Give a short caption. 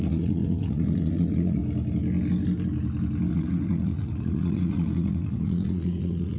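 Toyota 1UZ-FE V8 idling steadily through a home-made 3-inch straight-through exhaust, heard close to the tailpipe. The idle has a pulsing beat, which the owner puts down to the MAF and vacuum lines not yet being hooked up.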